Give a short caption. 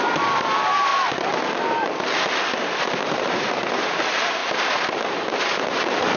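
Fireworks display: continuous dense crackling and popping from fountains and aerial shell bursts.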